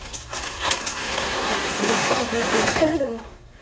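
A window being opened: a continuous scraping rattle lasting close to three seconds, then it stops.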